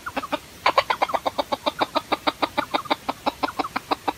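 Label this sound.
chicken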